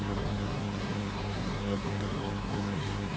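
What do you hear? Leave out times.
Steady low hum throughout.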